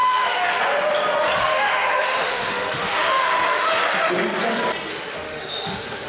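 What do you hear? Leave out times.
Basketball game sound in an echoing arena: ball bouncing on the hardwood court with players' and spectators' voices.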